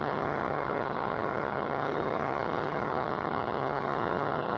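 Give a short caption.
Woollen-mill carding machines running: a steady, dense mechanical noise that holds at one level throughout.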